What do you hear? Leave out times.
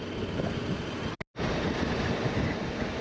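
KTM Super Adventure's V-twin engine running steadily while riding at moderate speed, heard under heavy wind and road rush on the onboard camera's microphone.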